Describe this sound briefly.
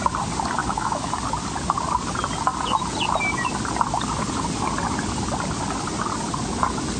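Outdoor rice-paddy field ambience.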